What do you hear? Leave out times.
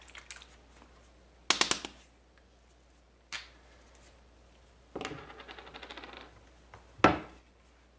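Scattered knocks and clatters of a wooden shotgun stock and small items being handled and set down on a wooden workbench.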